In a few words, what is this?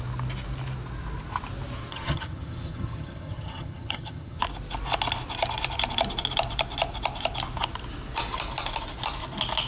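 brush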